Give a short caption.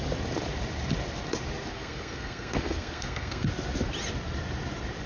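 Twigs and dry leaves crackling under an RC crawler's tyres: scattered light ticks and snaps.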